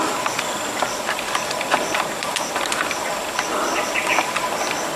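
Forest insects, crickets or cicadas, making a steady high buzz with a chirp repeating about twice a second. A few sharp clicks come in the middle.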